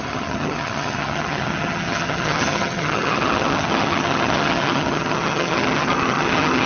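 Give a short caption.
Off-road trial vehicle engines running hard under load as the trucks churn through deep mud, the engine note steady with a few shifts in pitch.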